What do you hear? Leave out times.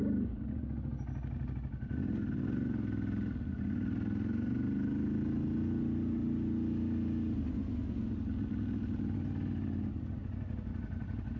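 ATV engine running as the quad is ridden, its pitch rising and falling with the throttle.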